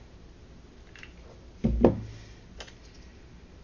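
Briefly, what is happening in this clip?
Light plastic clicks and taps of hands handling the spoon-covered jar and a Surebonder hot glue gun.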